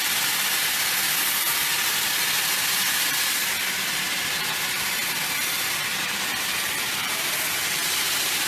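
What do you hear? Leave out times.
Sawmill machinery running with a steady, even mechanical noise that holds at one level throughout, with no distinct strokes, starts or stops.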